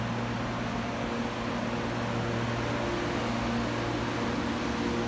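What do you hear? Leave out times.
Class 92 electric locomotive drawing slowly past: a steady electrical hum with several held low tones over a hiss, growing slightly louder as it comes alongside.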